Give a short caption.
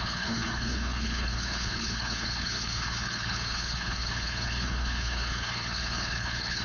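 The engine of a Genie Z-62/40 articulating boom lift, a diesel, runs steadily.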